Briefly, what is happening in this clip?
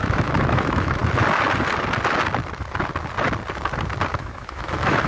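Wind rushing and buffeting against the microphone from a moving vehicle, in uneven surges, over a steady low rumble of engine and road.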